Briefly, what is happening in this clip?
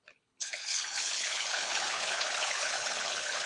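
Two eggs frying in hot oil in a kadai.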